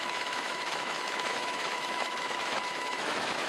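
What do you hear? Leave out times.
Military helicopter in flight heard from inside the cabin: rotor and turbine noise as a dense, steady rush.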